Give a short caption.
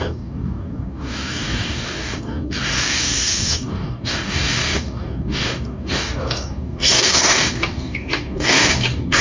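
A person slurping long kalguksu noodles from a hot bowl.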